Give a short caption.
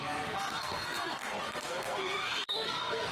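A youth basketball game in a gym: a basketball bouncing on the hardwood court under constant talking and shouting from players and spectators.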